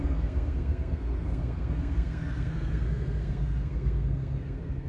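Steady low rumble with a hiss over it, starting and stopping abruptly.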